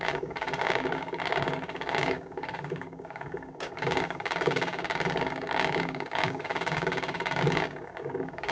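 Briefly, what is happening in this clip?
Wooden treadle spinning wheel running while yarn singles are spun: a continuous rhythmic clatter and clicking of the wheel, treadle and flyer, swelling and dipping with the treadling.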